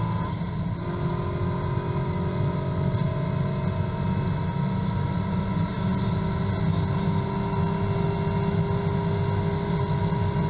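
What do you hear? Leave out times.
Corvette GT2 race car's V8 engine at full throttle, heard from inside the cockpit.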